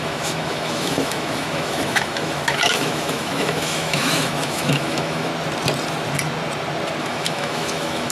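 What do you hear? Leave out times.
Scattered small plastic clicks and handling noises from a plastic Raspberry Pi case being opened and its camera ribbon cable handled.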